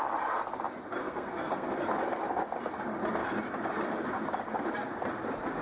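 Diesel switcher locomotive in Chicago & North Western colours running past close by: steady engine noise mixed with wheel clatter on the rails.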